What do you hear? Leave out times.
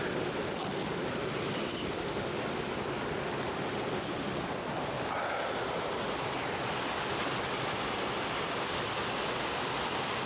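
Waterfall rushing steadily.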